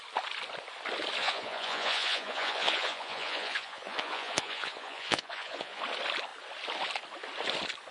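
Footsteps wading through a shallow stream: continuous splashing and sloshing of water, swelling and falling with each step, with a few sharp clicks, the sharpest near the end.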